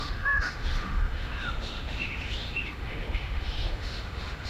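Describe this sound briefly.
Many faint bird calls, short chirps scattered throughout, over a steady low background rumble.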